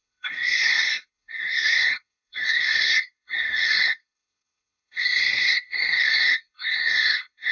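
European starlings giving harsh, rasping screeching calls, one after another about once a second with a short pause midway, during a fight inside a nest box.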